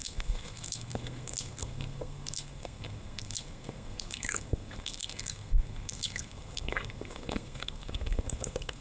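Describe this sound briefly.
ASMR mouth sounds close to the microphone.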